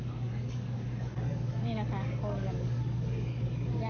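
Busy restaurant room: a steady low hum runs under the room noise, with diners' voices in the background about halfway through.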